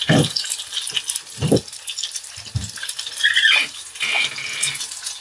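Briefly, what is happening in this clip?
Hot oil frying with a light crackle and hiss.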